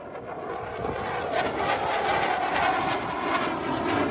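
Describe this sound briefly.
Military jet aircraft flying over, a steady jet roar.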